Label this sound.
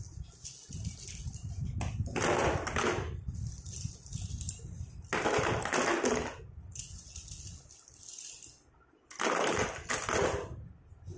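slate pencils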